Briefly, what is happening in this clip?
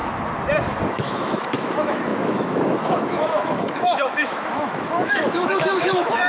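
Several voices calling out and talking at once around a football pitch, indistinct and overlapping.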